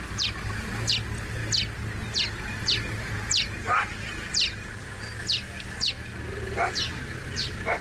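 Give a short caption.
Short, sharp animal calls scattered through.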